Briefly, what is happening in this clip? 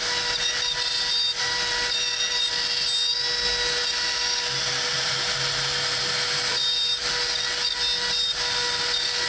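CNC router spindle running at a steady speed while its bit mills hardwood.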